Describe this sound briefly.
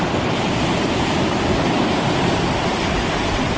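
Sea surf washing and breaking over a rocky shore, a steady rushing noise, with wind on the microphone.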